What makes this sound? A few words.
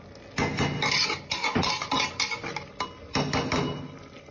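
spoon stirring pot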